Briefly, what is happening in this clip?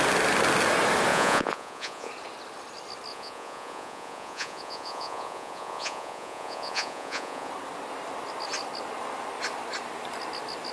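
Outdoor ambience.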